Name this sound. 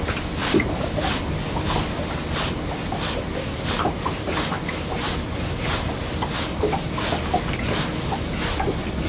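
fishing reel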